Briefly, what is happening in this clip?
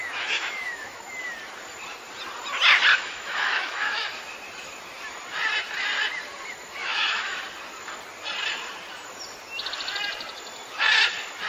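Rainforest ambience.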